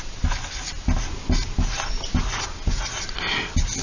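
Marker pen writing on a whiteboard: a quick run of short separate strokes as a word is printed out in capital letters.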